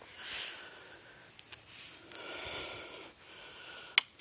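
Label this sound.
breathing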